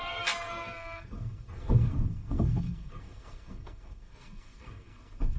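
A sheep bleats once, a single wavering call about a second and a half long. Low thumps and rumbling follow, the loudest of them about one and a half to two and a half seconds in.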